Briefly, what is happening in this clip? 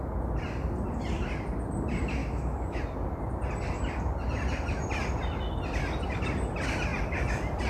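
Wild birds chirping and calling in many quick short notes from the trees.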